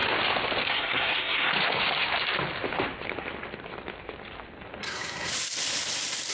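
Car tyre rolling on concrete over crushed plastic bottles of dry rice, with scattered grains crackling and clicking, fading over the first few seconds. About five seconds in, a brighter steady hiss of dry rice grains pouring out of a bottle and pattering onto a pile.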